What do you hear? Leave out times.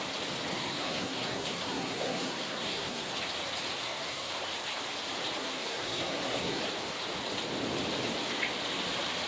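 Steady heavy rain falling on standing water and wet ground, with the odd close drop ticking.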